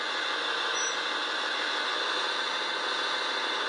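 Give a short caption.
Steady truck engine running sound from an RC model's sound module.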